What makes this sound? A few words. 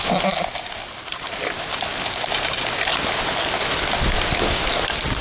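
goat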